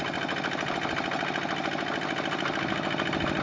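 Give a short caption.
Kubota ZT155 single-cylinder diesel of a two-wheel walking tractor running steadily while it pulls a loaded trailer through mud.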